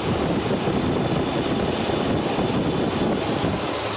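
Rebuilt engine of an old pickup truck idling steadily, heard close up under the open hood; it is purring and runs smoothly.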